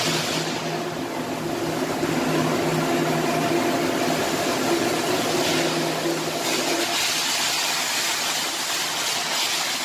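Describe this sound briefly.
Stick (SMAW) arc welding: the arc gives a steady hiss that drops out briefly a few times between runs, over a steady machine hum.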